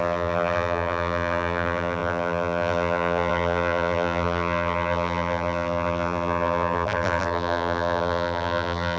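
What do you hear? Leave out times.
Paramotor engine droning steadily overhead, its pitch holding level while the volume gently swells and fades as the wing moves around the field.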